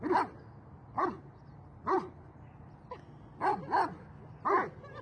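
Doberman barking during play: about seven short barks roughly a second apart, with a quick double bark about three and a half seconds in.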